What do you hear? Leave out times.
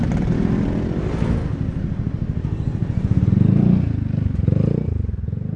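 Street traffic: motorcycles and cars running and passing, with a steady engine din.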